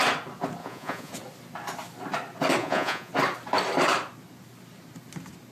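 A kitten's paws and claws scrabbling and thumping on a hardwood floor as it pounces, in a handful of quick bursts, the loudest about half a second in. The bursts stop about four and a half seconds in.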